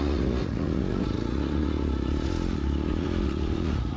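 Pit bike engine running while riding along a forest trail, its pitch wavering a little with the throttle.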